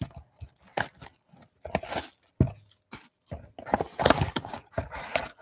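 A Panini Prizm football card pack being handled and opened by hand: scattered sharp clicks and short crinkling rustles of the wrapper and cards, with brief pauses between them.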